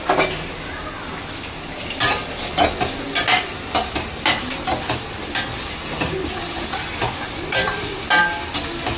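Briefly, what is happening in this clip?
Steel spatula scraping and knocking against a stainless steel kadai as chopped onions and green chillies are stirred and fried, over a faint steady sizzle.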